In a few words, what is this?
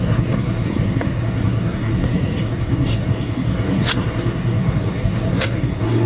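knife cutting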